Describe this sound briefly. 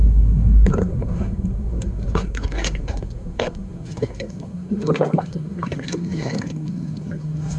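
Water sloshing and pouring as a bamboo tube is dipped into a clay pot of water and filled, among many short knocks and clicks from handling.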